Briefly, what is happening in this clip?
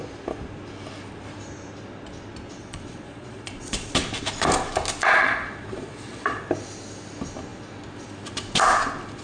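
Kitchen knife cutting through peeled raw sweet potatoes on a wooden cutting board.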